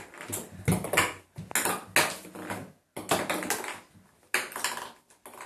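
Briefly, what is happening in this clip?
Ping pong ball bouncing and rattling around an empty bathtub as a cat bats it.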